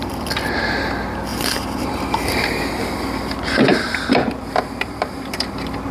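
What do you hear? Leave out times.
Hand tools working on engine parts.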